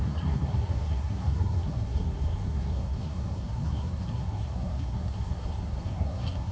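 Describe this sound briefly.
Outdoor ambience: a steady low rumble.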